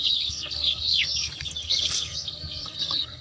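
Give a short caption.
A large flock of young country chickens (naatu kodi chicks) peeping nonstop, many short, high, falling chirps overlapping into a dense chatter.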